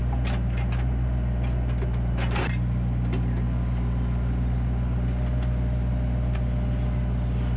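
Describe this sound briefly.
A few faint clicks.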